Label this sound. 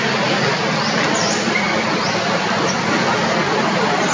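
outdoor ambience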